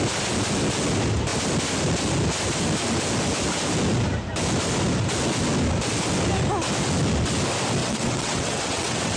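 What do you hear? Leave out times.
A string of ground firecrackers going off in a dense, continuous rattle of loud cracks, like machine-gun fire.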